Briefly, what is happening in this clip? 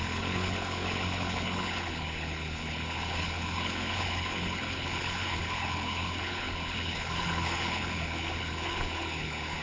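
ATV engine running steadily under load as it drives through a shallow pond, with water spraying and splashing against the machine.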